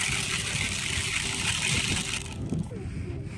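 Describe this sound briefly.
Sand pouring through the funnel of a plastic sand and water wheel toy and spilling over its turning paddle wheel.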